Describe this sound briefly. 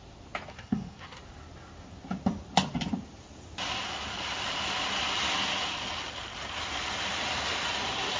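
Leftover granular ammonium sulfate fertilizer poured from the plastic hopper back into its bag.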